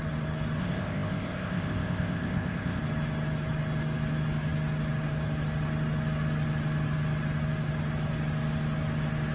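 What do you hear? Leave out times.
1962 Hiller UH-12E helicopter in low-level flight, heard from inside the cabin: its Lycoming VO-540 piston engine and rotor run steadily at a constant drone.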